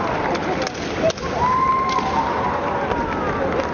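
Kendo fighters' kiai shouts, long held yells that start about one and a half seconds in, over sharp clacks of bamboo shinai and knocks on the wooden floor.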